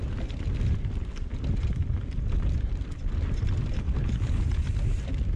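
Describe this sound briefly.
Mountain bike descending fast on a hardpacked dirt trail: wind rushing over the camera's microphone and tyre rumble, with steady rattling and clicking from the bike over the bumps.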